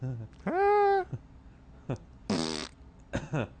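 Men's vocal reactions to a joke: a held vocal tone that rises and then levels off about a second in, then short bursts of laughter.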